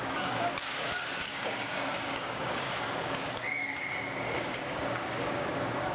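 Ice hockey rink during play: crowd chatter and scattered thuds, with a referee's whistle blowing one flat, steady note for just over a second about three and a half seconds in.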